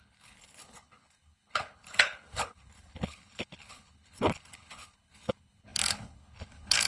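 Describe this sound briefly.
Hand tools working on the mounting bolts of a Csepel 125 motorcycle engine. A few scattered metal clicks and knocks come first.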